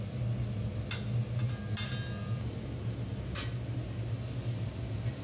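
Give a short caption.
Cooking on a hot teppanyaki steel griddle: metal spatula and fork clink and scrape on the plate several times, some strikes ringing briefly, over a steady low hum.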